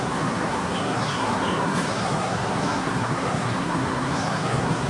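Steady outdoor background hiss with a few faint, short high-pitched bird chirps scattered through.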